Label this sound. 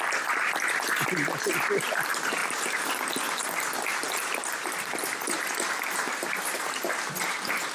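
applause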